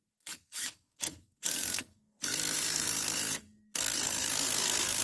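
Cordless impact wrench running a nut onto a car's ball joint stud: a few short blips, then three longer runs, the last about a second and a half.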